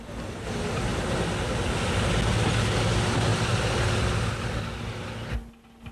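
Narrow-gauge diesel railcar train running: a rumble with a steady low engine drone that swells over a couple of seconds, holds, then fades and cuts off abruptly near the end.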